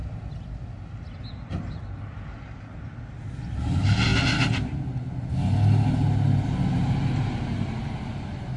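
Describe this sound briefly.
A 2012 Ford F-250 Super Duty's 6.2-litre gasoline V8 running, its engine speed rising and falling a few times.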